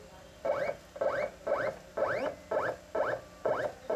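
Vinyl cutting plotter's feed motors whirring in short bursts, about two a second, each one rising quickly in pitch, as the machine drives the red radium sheet through its rollers.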